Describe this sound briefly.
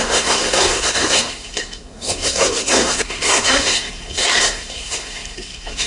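Kitchen knife slicing and chopping a red onion on a cutting board: a run of crisp, uneven cutting strokes.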